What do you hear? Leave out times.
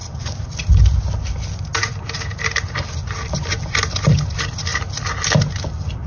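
Irregular small clicks and rattles of hardware being handled as the nuts are taken off the terminals of a voltage sensing relay.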